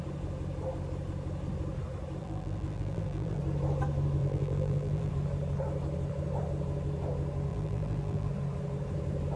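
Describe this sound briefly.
2015 Ram 1500 pickup's engine idling steadily.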